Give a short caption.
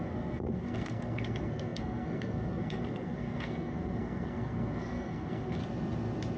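Small objects and packaging being handled at a desk: scattered light clicks and taps over a steady room hum.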